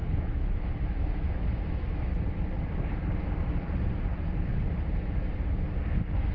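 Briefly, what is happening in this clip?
Motorcycle on the move at a steady speed: engine running under a constant rush of wind noise on the microphone.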